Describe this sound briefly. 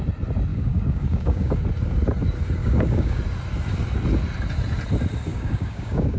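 Heavy snowplow dump truck passing close.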